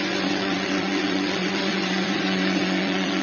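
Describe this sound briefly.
A 750-watt electric mixer grinder running steadily with its stainless-steel jar, a constant hum under a whirring hiss, as it grinds a batch into a fine paste.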